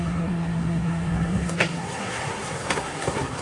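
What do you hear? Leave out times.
Jeep Wrangler TJ's engine running at low crawling speed, a steady drone.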